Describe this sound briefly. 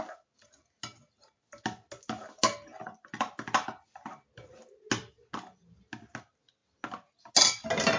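A metal spoon clinking and scraping against a glass bowl while stirring pancake batter, in quick irregular taps.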